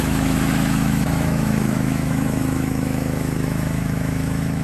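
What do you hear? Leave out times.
Small engine of a tracked amphibious ATV running under load as it crawls through mud and brush. The pitch and loudness jump abruptly several times.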